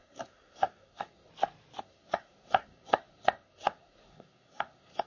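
Kitchen knife chopping cabbage on a wooden cutting board, in steady strokes about two and a half a second, with a brief pause near the end.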